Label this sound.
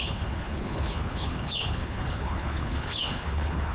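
songbird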